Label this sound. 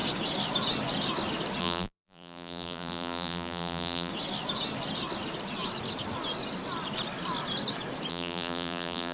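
birds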